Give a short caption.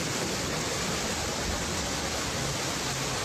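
A flash-flood torrent of muddy water rushing down a street. It sets in abruptly a moment in and holds a loud, steady rush.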